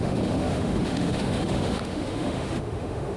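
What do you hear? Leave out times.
Thunder rolling on and on in long low swells, with steady rain falling and a few sharp raindrop ticks.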